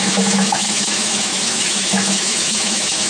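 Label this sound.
hiss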